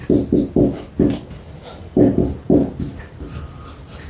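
Marker pen writing on a whiteboard: a run of faint, short strokes as a word is written, with a pause of about a second partway through.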